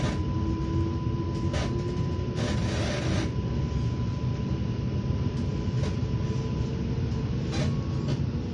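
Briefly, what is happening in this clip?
Inside a moving electric commuter train: a steady low rumble of wheels running on the track, with a thin steady whine over it and a few short hissing surges.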